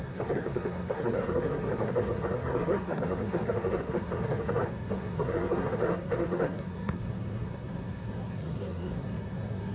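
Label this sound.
train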